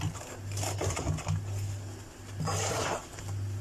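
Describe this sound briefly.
Knife cutting through the crisp, charred crust of a vegetable-stuffed flatbread on a wooden board: a run of crackles and crunches.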